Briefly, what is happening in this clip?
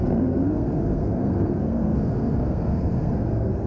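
Racing engine running hard through a race.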